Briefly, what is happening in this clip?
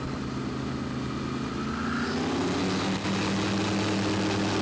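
Airboat's 572 cubic inch big block Chevy V8 driving a counter-rotating propeller, running at speed. The engine note rises and falls several times with the throttle.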